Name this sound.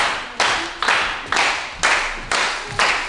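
hand clapping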